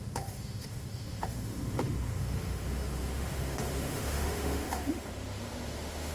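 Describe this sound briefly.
Metal spoon knocking and scraping in a stainless steel bowl while rujak is tossed in its sauce.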